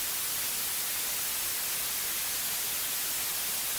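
Steady hiss of static, an even white-noise rush that is brightest in the highs and starts suddenly.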